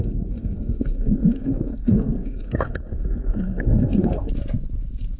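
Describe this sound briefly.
Underwater noise picked up by an action camera in its housing: a muffled, rumbling wash of water with gurgles and a few sharper knocks and gurgles.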